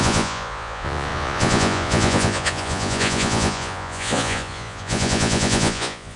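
Several bursts of rapid, evenly spaced sharp shots, like automatic gunfire.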